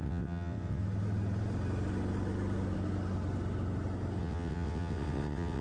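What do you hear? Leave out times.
ATV engine running steadily at low speed.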